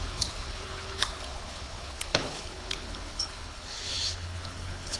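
Close-up mouth sounds of a person chewing food: scattered wet clicks and smacks, one sharper click about two seconds in. A low steady hum sits underneath.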